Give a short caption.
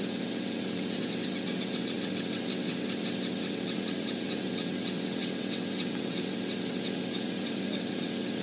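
Night bush ambience: insects chirping steadily in fast high-pitched pulses over a steady low hum.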